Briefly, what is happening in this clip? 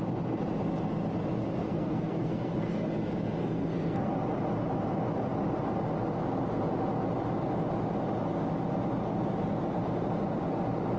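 Boeing 747 cabin noise during climb-out: steady jet engine and airflow noise heard from inside the cabin, with several steady hum tones.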